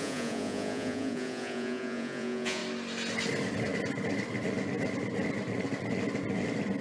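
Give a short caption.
Drag car's engine at wide-open throttle down the strip, its pitch climbing and dropping in steps.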